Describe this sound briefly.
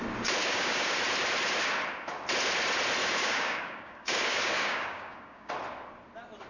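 Port Said 9x19mm submachine gun.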